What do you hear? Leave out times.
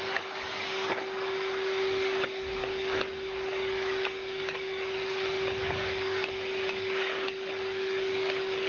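Numatic Henry Wash vacuum cleaner running steadily, its motor giving a constant whine. Irregular scrapes and clatters come from the brush nozzle being worked over concrete paving slabs.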